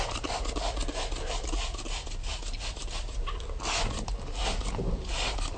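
Spray bottle of interior cleaner misting onto a car seat: a few short hissing squirts, the clearest about 3.5 and 4.5 seconds in. Gloved hands rustle and click against the bottle.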